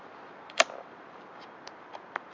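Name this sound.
knife carving wood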